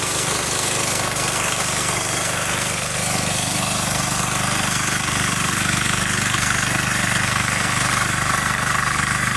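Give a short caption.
Kisan Kraft 406D power weeder's engine running steadily with a rattling knock as its rotary tines work through the soil.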